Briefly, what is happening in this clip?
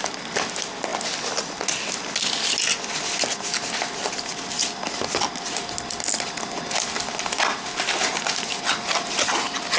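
A small cardboard lens box being opened by hand, with irregular clicks, taps and crinkles as the flaps are worked loose and the plastic packing is touched.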